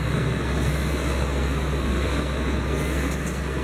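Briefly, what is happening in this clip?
Loud, steady factory-floor machinery noise around a C/Z purlin roll forming machine.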